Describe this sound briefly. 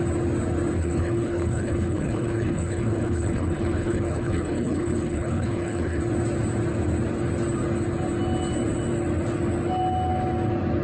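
Inside a KONE MonoSpace elevator cab: a steady hum and rush from the cab fan and the car in travel.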